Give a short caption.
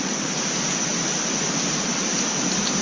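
Steady outdoor background noise in woodland: an even hiss with a thin, continuous high-pitched tone running above it.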